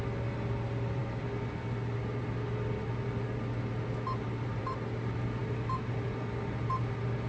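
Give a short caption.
Steady engine and machinery drone of a John Deere CP690 cotton picker working close ahead, heard from inside a following vehicle's cab.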